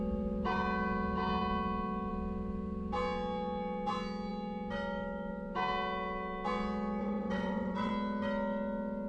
pintsch, church, bells
At the St. Maximilin Church of Pintsch.
The 3oclock bells on a hot, mellow windy summer day.
Pintsch, Kirche, Glocken
Bei der St. Maximilian-Kirche in Pintsch. Die 3-Uhr-Glocken an einem heißen, milden windigen Sommertag.
Pintsch, église, cloches
À l’église Saint-Maximin de Pintsch. Le carillon de 15h00 un doux soir d’été chaud mais venteux.
Kiischpelt, Luxembourg, 11 July 2011